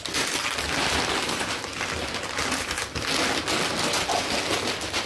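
Packaging crinkling and rustling as a cardboard box tightly wrapped in clear plastic is handled and moved about, a continuous crackle of many small clicks.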